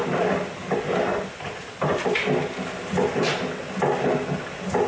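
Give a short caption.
Homemade steel bench vise being worked: the square-tube movable jaw sliding along its slide and the screw spun by its handle bar, giving a busy run of metal scrapes, rattles and clicks.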